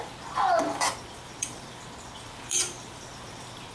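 A metal spoon stirring wet yarn in a stainless steel pot of water, clinking twice against the pot, the second clink louder, with quiet water sounds.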